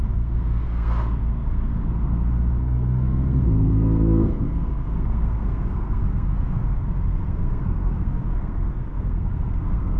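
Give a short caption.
BMW M3 F80's twin-turbo straight-six with M Performance exhaust, heard from inside the cabin, accelerating through the gears.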